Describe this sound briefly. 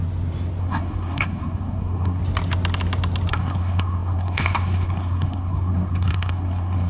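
Plastic clicks and snaps from a Porsche Boxster instrument cluster's housing and clips being handled and worked by hand.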